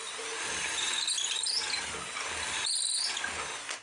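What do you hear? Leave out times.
Power drill with a small twist bit boring into a wooden plane-tote blank.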